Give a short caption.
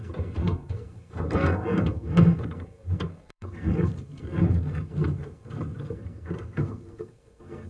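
Sewer inspection camera's push cable being fed down a sewer line: irregular knocking, rattling and scraping of the cable and reel.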